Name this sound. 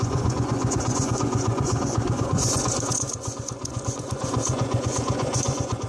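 motorcycle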